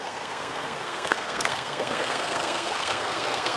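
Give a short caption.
Hornby Railroad Class 37 model locomotive running along its track hauling a rake of coaches.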